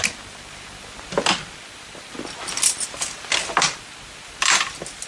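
Keys rattling and clicking in a door lock as it is unlocked: a handful of short, scattered clicks and jingles.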